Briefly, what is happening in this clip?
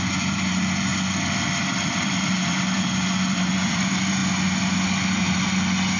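Kubota rice combine harvester running steadily as it cuts rice: a constant low engine hum with machinery noise over it.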